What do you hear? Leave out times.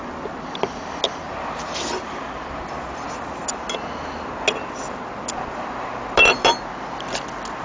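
Small brass microscope being handled: scattered metallic clicks, clinks and knocks as its parts and a tape measure are moved against it, in clusters with a steady hiss between them.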